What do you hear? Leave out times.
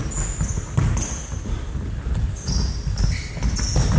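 Indoor football in a sports hall: the ball thudding and bouncing, feet running, and many short high squeaks of shoes on the hall floor, with the hall's echo.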